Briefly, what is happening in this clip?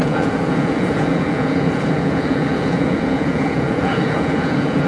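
Utsunomiya Line commuter train running at speed, heard from inside the passenger car.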